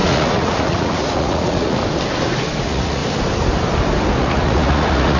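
Small waves washing up on a sandy beach, a steady hiss of surf that swells slightly near the end, with wind rumbling on the microphone.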